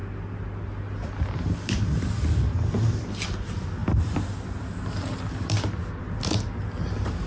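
A cat moving about on a round cardboard scratcher: a few light clicks and knocks, with one louder low thump about three and a half seconds in, over a low handling rumble.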